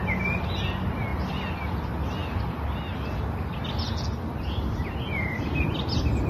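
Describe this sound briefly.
Songbirds singing in short chirping phrases.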